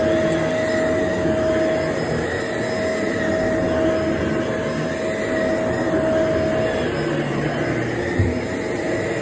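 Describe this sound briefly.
Shark upright vacuum cleaner running while pushed back and forth over carpet.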